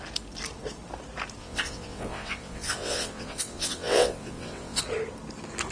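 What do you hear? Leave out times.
Close-up eating sounds.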